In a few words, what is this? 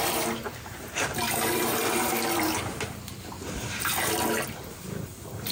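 milk squirting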